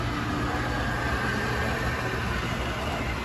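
Steady low rumble and hiss of a dark indoor boat ride, with no distinct events standing out.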